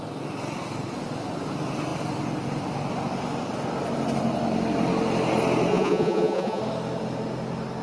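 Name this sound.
vehicle engine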